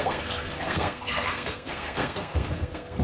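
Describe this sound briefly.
Off-camera kitchen handling sounds.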